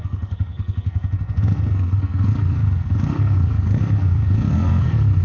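Bajaj Pulsar N160's 165 cc single-cylinder engine heard at the exhaust muffler: it idles with even beats, then from about two seconds in runs louder, revved up and down a few times.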